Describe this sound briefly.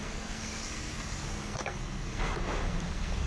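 Road traffic with a heavy truck going by.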